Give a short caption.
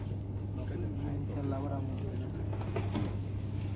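Steady low hum and rumble of a moving passenger vehicle heard from inside the cabin, with passengers talking faintly in the background.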